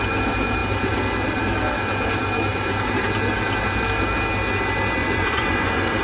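Small screw-type cold oil press running steadily while pressing poppy seeds: an even mechanical hum from its motor and pressing screw, with a run of light ticks about halfway through.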